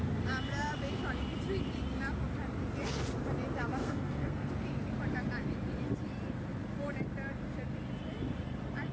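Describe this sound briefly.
A vehicle's engine running steadily while moving, with wind noise on the microphone. Short high tones sound now and then over it.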